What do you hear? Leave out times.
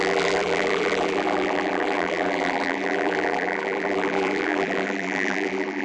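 Several 500cc single-cylinder speedway motorcycle engines racing around a dirt oval, their pitch rising and falling as the riders throttle through the bends.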